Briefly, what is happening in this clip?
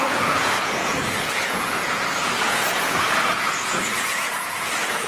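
Radio-controlled off-road buggies racing round a dirt track, their motors running steadily without a break.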